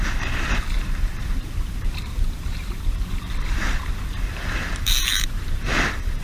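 Wind rumbling on the microphone, with a few short hissy washes over it.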